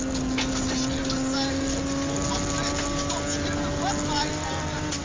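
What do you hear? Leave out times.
Rally car engine at high revs, heard from inside the cabin.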